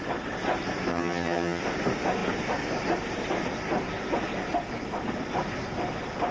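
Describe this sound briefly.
Wheels of a moving passenger train clicking and clattering irregularly over the rail joints, over a steady hiss, heard from a carriage window.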